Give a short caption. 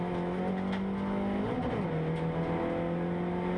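Mazda 3 race car's engine heard from inside its caged cabin at racing speed, revving up through the gears with a short dip at each change, its pitch rising and falling.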